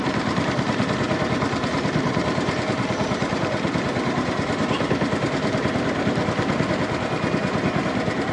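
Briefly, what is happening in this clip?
Small boat's engine running steadily under way.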